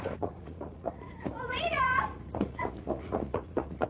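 A short, high-pitched vocal exclamation that rises and falls, about halfway through, among scattered light taps and clicks.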